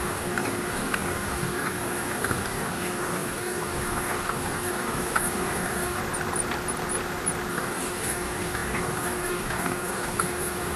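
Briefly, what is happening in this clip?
HO-scale model passenger train rolling past: the wheels click irregularly over the rail joints over a steady hum, with faint high-pitched chirps.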